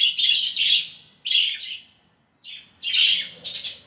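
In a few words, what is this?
budgerigar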